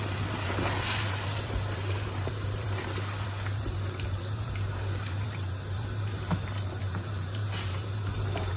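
Sauce thinned with stock simmering in a wok, a steady bubbling hiss over a low hum, with a few faint knocks of the spatula.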